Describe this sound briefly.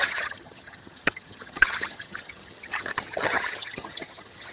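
Muddy canal water being bailed by hand with a plastic basin.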